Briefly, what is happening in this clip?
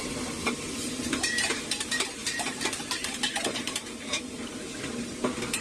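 Spoon stirring sugar into water in a stainless steel container, with frequent irregular clinks and scrapes against the metal, over a steady hum.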